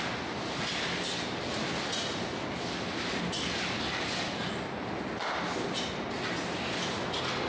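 Rustling and handling noises as a sofa's fabric cover and padding are pulled and tucked over its frame, with a sharp knock about five and a half seconds in and a smaller one near the end.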